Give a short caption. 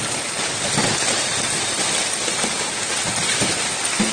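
Steady rain falling on the leaves of a forest canopy, with many separate drops ticking close by.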